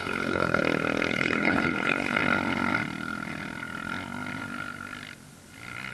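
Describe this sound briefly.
ATV (quad) engine passing on a dirt race track.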